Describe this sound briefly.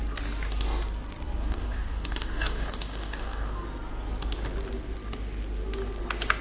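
Computer keyboard keystrokes and mouse clicks, irregular and scattered.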